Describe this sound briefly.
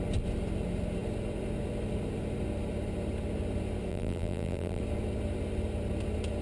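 A vehicle engine running steadily at idle.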